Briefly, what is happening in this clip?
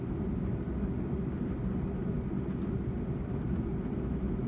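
Jet airliner cabin noise during the climb after takeoff: the engines and rushing air make a steady, deep, unbroken rumble.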